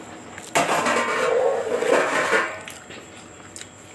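A person chewing and eating food close to the microphone. A noisy stretch starts sharply about a second in and lasts about two seconds, then it goes quiet.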